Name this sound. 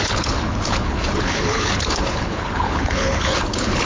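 fishing reel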